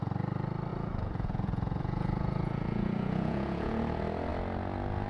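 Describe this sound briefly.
Motorcycle engine heard from the rider's seat, revving up and falling back several times as the gears change.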